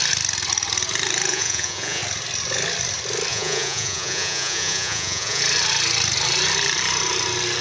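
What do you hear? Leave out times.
Honda Magna 50 with a Daytona bore-up cylinder, its small single-cylinder four-stroke engine running at low speed as the bike makes tight turns. It has a deep, thumping, torquey note, rising and falling a little with the throttle.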